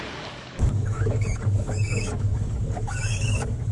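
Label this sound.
sailboat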